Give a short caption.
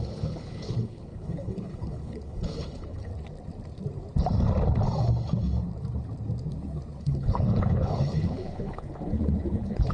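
A scuba diver breathing through a regulator underwater.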